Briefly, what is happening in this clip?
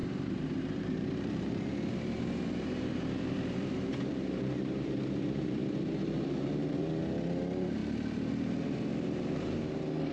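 Motorcycle engine running under way.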